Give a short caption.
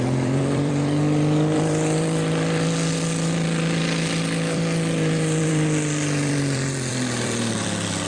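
Naturally aspirated super stock pulling tractor's engine running flat out as it pulls the sled.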